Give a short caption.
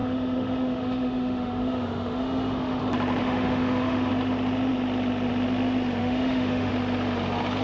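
Bobcat E35 compact excavator's diesel engine running at a steady speed.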